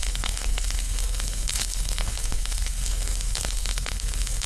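Old-film crackle effect: irregular clicks and pops over a steady hiss and low rumble.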